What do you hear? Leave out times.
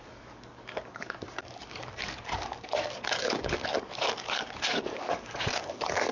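Close-up ASMR food sounds.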